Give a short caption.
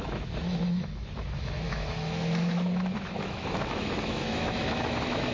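Škoda Fabia's 1.4-litre 16-valve four-cylinder engine running hard at speed, heard on board with wind and road noise. The engine note rises and falls.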